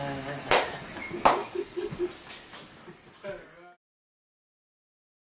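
A man laughing in short pulses, with two sharp smacks about one second and a second in. The sound cuts off abruptly to silence about three and a half seconds in.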